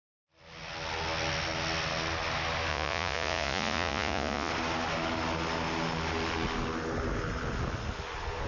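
Single-engine propeller plane's engine running on the ground with the propeller turning: a steady, loud drone with a low hum that fades in about half a second in and grows slightly duller near the end.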